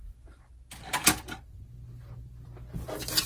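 Clicks and clatter of craft supplies being handled and put away, with a sharp knock about a second in, then a longer rustle and low thump near the end.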